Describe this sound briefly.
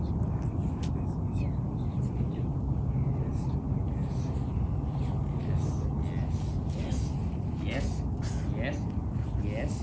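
Light scattered scuffs and taps of sneakers and a soccer ball on concrete over a steady low background rumble, with a few faint voices early on.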